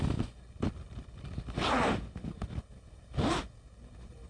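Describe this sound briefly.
A few short scraping, rustling rasps.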